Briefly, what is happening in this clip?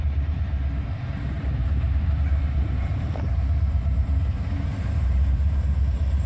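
BNSF intermodal freight train passing close by: its diesel locomotives and cars roll past with a heavy low rumble.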